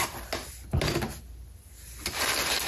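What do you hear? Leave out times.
Cast-metal SU HS2 carburetors being handled in a cardboard box: a few clicks and knocks.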